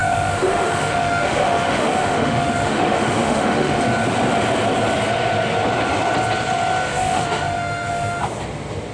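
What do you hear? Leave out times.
Japanese level-crossing alarm ringing with a steady, rapidly repeating tone.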